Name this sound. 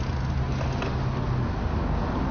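wind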